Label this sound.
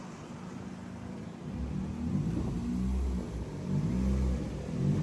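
car exhaust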